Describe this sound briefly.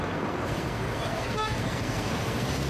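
City street traffic noise with a steady low rumble.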